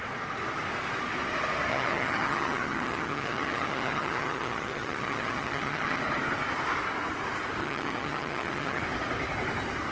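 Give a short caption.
Intermodal freight train's container flat wagons rolling past, a loud, steady, unbroken noise of steel wheels running on the rails.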